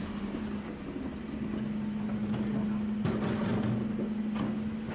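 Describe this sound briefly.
A motor running steadily with a low, even hum, with scattered knocks and clatters over it.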